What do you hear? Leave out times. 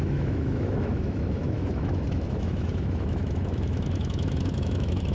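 Harley-Davidson Dyna Low Rider V-twin running on the move.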